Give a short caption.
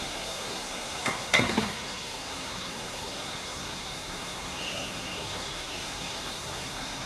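Aerosol can making line machinery running in a factory hall.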